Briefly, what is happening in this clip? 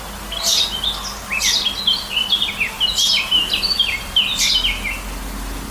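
Small songbirds singing.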